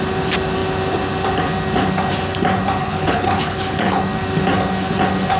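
Table tennis ball clicking off rubber paddles and bouncing on the table during rallies. The sharp clicks come irregularly, about one every half second to a second, over a steady hum.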